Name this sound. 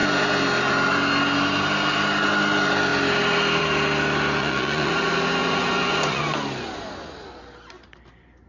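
vacuum cleaner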